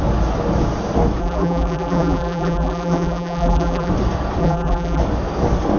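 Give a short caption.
Running noise inside a GE Silverliner IV electric commuter railcar travelling at speed: a steady low rumble of wheels on rail, with scattered clicks and clacks and a faint steady whine.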